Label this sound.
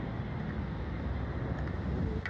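wind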